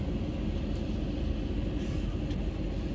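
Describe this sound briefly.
Airliner cabin noise: the steady rumble and rush of the engines and airflow, heard from inside the cabin at a window seat.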